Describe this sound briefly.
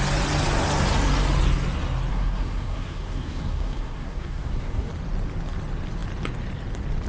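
Cars passing on a rain-soaked street.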